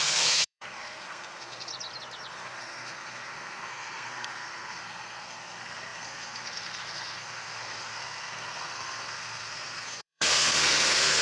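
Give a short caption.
Farm tractor's diesel engine running steadily under load as it pulls a 17-tine chisel cultivator through the soil, with a dense, hissy mechanical noise.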